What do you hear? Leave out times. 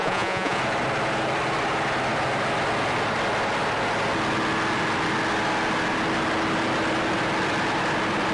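Combine harvester running steadily at work while harvesting grain: a loud engine and threshing machinery.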